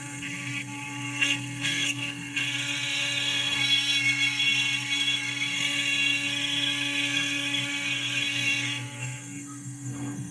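CNC router spindle running with its bit milling a pocket into a wooden board, the gantry's stepper motors moving it over the work. A few short rasps of cutting come in the first couple of seconds, then a louder, higher whine holds for about six seconds before easing off.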